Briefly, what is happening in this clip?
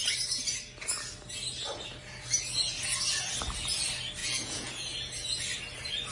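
Quaker parrots (monk parakeets) chattering over a constant high chirping of cage birds.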